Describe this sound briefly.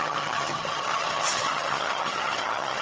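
Volvo semi truck's diesel engine running steadily, getting louder as the truck pulls out of the garage bay. A few short hisses come in the latter part.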